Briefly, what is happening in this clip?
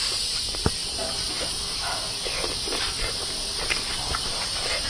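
A person chewing a mouthful of braised pork belly, with soft wet smacks and little mouth clicks scattered irregularly, over a steady high hiss.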